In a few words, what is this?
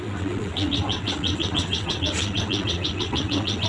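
bird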